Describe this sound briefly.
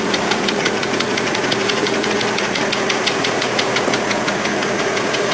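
An engine running steadily, with a fast, even knocking and a low hum, fading gradually in the last part.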